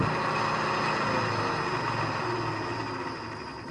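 Milling machine spindle running with an eighth-inch end mill taking a light cleanup cut on a steel tool blank: a steady motor noise with a thin high whine. A single click sounds shortly after the start, and the noise fades over the last second.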